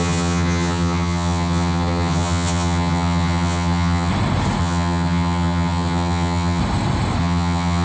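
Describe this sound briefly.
Kubota DC93 combine harvester's diesel engine running steadily, a low drone with no change in speed.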